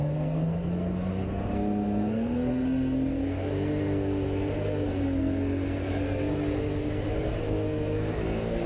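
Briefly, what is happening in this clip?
Toyota GT86 drift car's engine heard from inside the cabin, revving hard.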